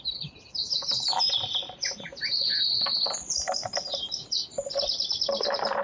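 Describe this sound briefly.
Small songbirds chirping and trilling, many short high calls in quick overlapping series.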